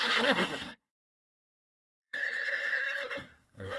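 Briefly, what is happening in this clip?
Horse whinnying, three calls. The first is loud, with a quavering pitch; after a short pause two more follow almost back to back, the last fading out.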